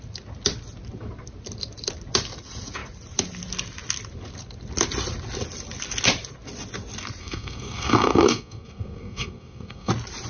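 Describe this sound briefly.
Clear plastic shrink wrap being slit, torn and peeled off a padded fabric case.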